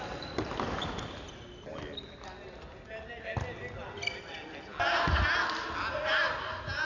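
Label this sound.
ball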